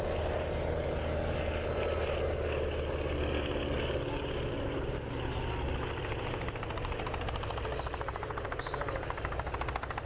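Lisunov Li-2's twin nine-cylinder Shvetsov ASh-62IR radial engines and propellers droning as the aircraft passes. The pitch sags slightly in the first half, and in the second half the drone takes on a fast, even pulsing beat.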